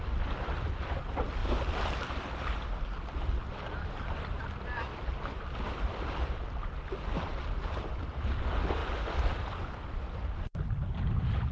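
Wind buffeting the microphone over water rushing along the hull of a sailing yacht under way, a steady rush that cuts out for an instant near the end.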